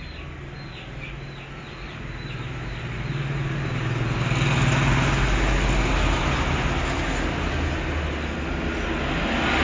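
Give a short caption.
Passing road traffic.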